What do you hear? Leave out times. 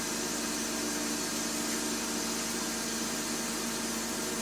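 Hitachi Seiki TS15 CNC turning lathe running an automatic machining cycle.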